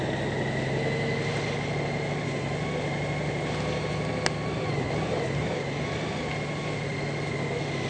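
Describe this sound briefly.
Honda Gold Wing's flat-six engine running at low revs as the motorcycle rolls slowly, a steady low hum with a thin higher whine that sinks and rises in pitch.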